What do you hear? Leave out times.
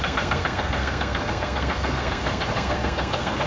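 An engine running steadily: a low hum with a fast, even rattling knock over it.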